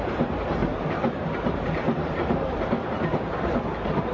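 Large stadium crowd making a loud, steady din, with a heavy low rumble and scattered sharper sounds through it.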